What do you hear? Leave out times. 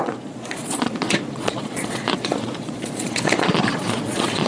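Hand-handling of wires, alligator-clip test leads and small crimp terminals on a cloth-covered bench: scattered clicks and rustles with a few louder knocks.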